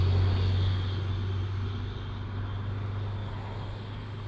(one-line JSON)
{"title": "Sec., Danjin Rd., Tamsui Dist., New Taipei City - Traffic Sound", "date": "2016-04-16 06:12:00", "description": "Traffic Sound, In front of the convenience store, Aircraft flying through", "latitude": "25.24", "longitude": "121.46", "altitude": "23", "timezone": "Asia/Taipei"}